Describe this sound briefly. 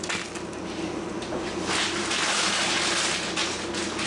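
Plastic zip-top freezer bags crinkling and rustling in irregular bursts as they are handled and filled with slices of raw pork fatback, with a few sharp clicks.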